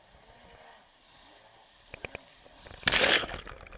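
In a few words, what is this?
water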